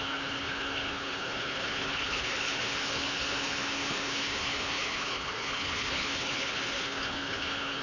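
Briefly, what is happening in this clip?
Miele Triflex HX1 cordless stick vacuum running on its medium suction setting: a steady motor hum with airflow hiss.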